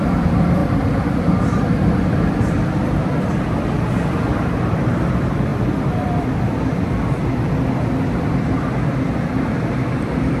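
Steady rumble and low hum of a train.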